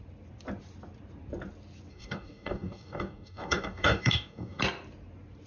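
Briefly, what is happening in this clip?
Metal parts of a hand-cranked meat grinder clinking and knocking as the cutting blade and grinder head are handled and scraped clean.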